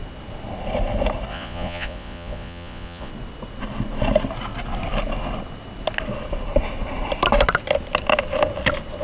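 Underwater river sound picked up by a submerged camera: a steady, uneven wash of moving water with scattered sharp clicks and knocks, most of them bunched in a quick cluster about three-quarters of the way through.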